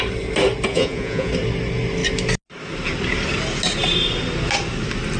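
A metal ladle stirring vermicelli and milk in a pressure cooker pot, with a few sharp clinks as it knocks against the pot's sides.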